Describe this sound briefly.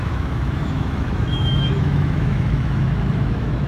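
Busy mixed road traffic.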